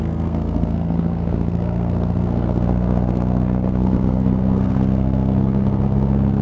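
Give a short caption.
Boom trike's engine running on the road, heard from the rider's seat.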